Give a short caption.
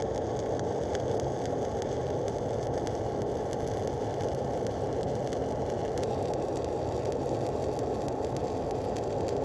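Stick-welding (shielded metal arc) electrode arc sizzling steadily and evenly while an overhead stringer bead is run on the cap pass of a groove-weld test plate.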